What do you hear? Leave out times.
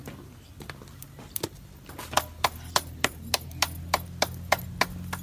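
Flatbread dough being slapped flat between a woman's palms.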